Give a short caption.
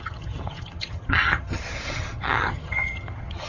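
Close-up eating sounds: a man biting and chewing chicken pulled off the bone.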